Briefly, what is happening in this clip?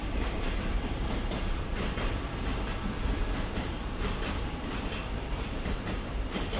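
Freight train hauled by a JR Freight EH500 electric locomotive approaching and passing.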